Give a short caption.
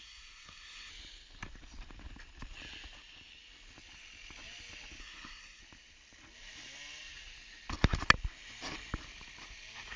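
Rubbing and knocking from the camera being handled.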